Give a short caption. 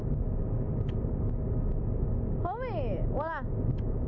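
Steady road and engine noise inside a moving car's cabin.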